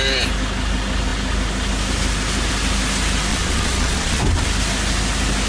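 A hill myna gives one short arching call right at the start, over a steady low hum. A single dull thump comes about four and a half seconds in.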